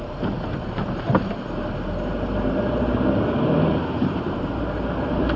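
Car cabin noise picked up by a windscreen dashcam while driving: a steady low engine and road rumble, with a couple of sharp clicks.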